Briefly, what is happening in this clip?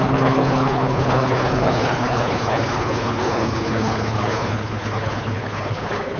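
A loud engine running close by, its pitch dropping slightly as it fades away.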